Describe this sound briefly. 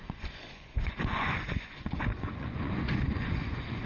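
Water rushing along the hull of an S&S 34 sailing yacht under way in open sea, with wind buffeting the microphone.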